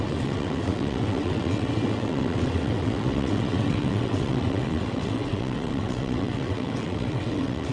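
Steady cabin noise of a 2002 Mazda Tribute SUV on the move: an even engine and tyre rumble heard from inside the car.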